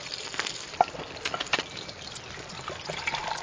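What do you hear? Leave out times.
Sea bass frying in a cast iron pan over a wood-fired firebox stove: a hissing sizzle with spitting crackles.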